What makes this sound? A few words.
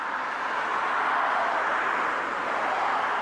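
road traffic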